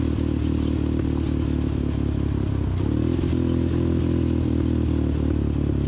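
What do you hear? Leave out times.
A vehicle's engine running steadily under load, its pitch shifting a few times, with constant clattering and rattling from driving over a rough, bumpy road.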